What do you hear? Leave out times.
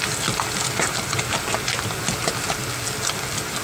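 Spatula stirring thick hot-process soap batter in a slow-cooker crock.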